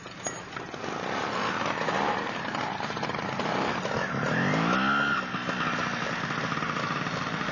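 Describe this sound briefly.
Trials motorcycle engine running at low revs with a rapid, even popping. The revs rise and fall as the throttle is worked over rough ground.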